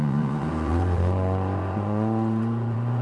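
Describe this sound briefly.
Turbodiesel race car engine heard from inside the cockpit at speed on a circuit.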